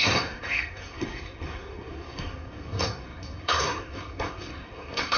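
Metal knocks and clanks of a motorcycle carrier rack being assembled by hand, with parts such as the tie-down loops sliding and knocking on the crossbar. The sharpest knock comes right at the start, with a few more about three and four seconds in and again near the end.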